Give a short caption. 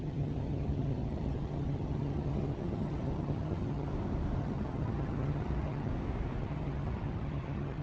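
Heavy ocean surf and wind: a steady rushing noise with no breaks or distinct strikes.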